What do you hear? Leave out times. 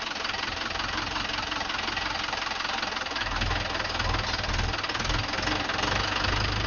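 Diesel tractor engine running.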